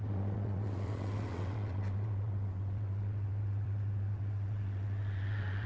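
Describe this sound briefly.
Steady low hum of factory machinery, unchanging throughout.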